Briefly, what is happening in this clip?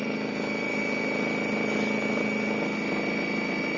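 Helicopter cabin noise as the aircraft comes in to land: a steady turbine whine with several constant high tones over a continuous engine and rotor drone.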